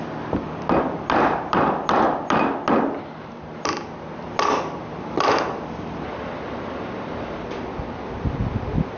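Small wooden rocking chair being knocked to seat a freshly glued arm joint: about six quick sharp knocks on the wood, then three more spaced out, stopping about five seconds in.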